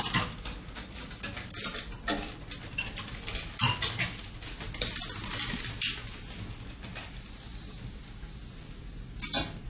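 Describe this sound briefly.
Sealer film being threaded by hand through a cup-sealing machine's rollers.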